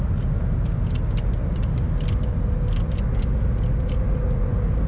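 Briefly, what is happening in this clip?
A steady low rumble, with scattered light clicks and metallic taps as a ratchet chain binder is worked open.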